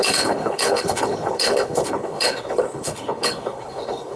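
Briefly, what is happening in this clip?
Steel dragon flapper lid on a Bamford SD3 stationary engine's exhaust pipe tapping rapidly and irregularly against the pipe top in 'woodpecker mode' as the shut-down engine runs down.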